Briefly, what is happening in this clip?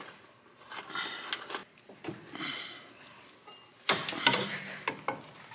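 Hands fitting the ABS sensor wire into its plastic holders on the strut.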